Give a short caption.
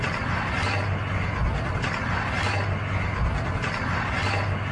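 Skateboard trucks grinding along a metal handrail: a steady scrape.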